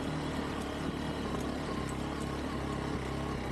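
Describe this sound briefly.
Hero Xpulse 200 4V's single-cylinder engine running steadily under way on a rough, rocky dirt track, holding an even pitch throughout.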